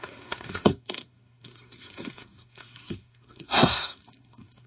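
Small clicks and rustles of a beaded necklace being handled on a tabletop, with one louder handling noise just before four seconds in.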